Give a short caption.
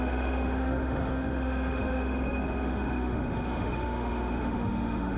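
Polaris General XP4 side-by-side's twin-cylinder engine and drivetrain running steadily while driving on a dirt trail, its pitch rising and falling gently with throttle and speed.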